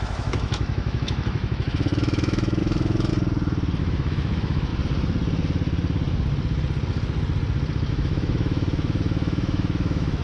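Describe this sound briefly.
Small TaoTao single-cylinder dirt bike engine running under way, its note rising and falling with the throttle.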